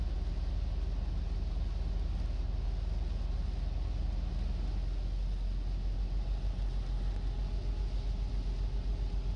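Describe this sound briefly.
Semi truck under way.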